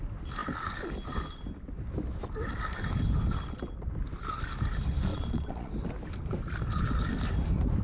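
Geared mechanism whirring in bursts about a second long, roughly every two seconds, with steady high tones in each burst.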